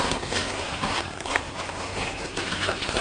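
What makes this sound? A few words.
napkin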